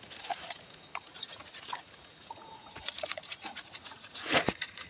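Steady high-pitched drone of insects in the forest, with scattered light clicks of a plastic bottle being handled and one sharper click near the end.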